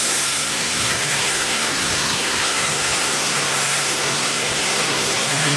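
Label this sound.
steam locomotive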